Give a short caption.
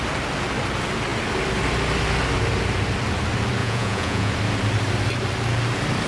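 Heavy rain falling steadily, with a low rumble underneath and a few brief light clicks.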